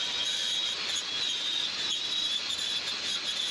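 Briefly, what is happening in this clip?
Angle grinder grinding sheet steel, a steady high-pitched whine over rough grinding noise, held almost without a break.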